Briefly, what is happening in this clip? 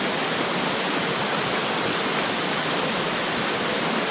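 Rocky mountain creek rushing steadily over cobbles and small cascades.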